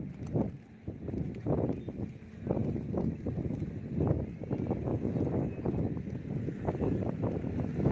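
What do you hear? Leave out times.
Road traffic crossing a bridge: a steady rumble broken by many irregular thumps.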